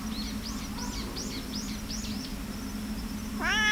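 A domestic cat gives one long meow starting a little past halfway, rising at first and then held and sagging slightly to the end. Earlier, a quick run of about eight short, high chirps sounds more faintly.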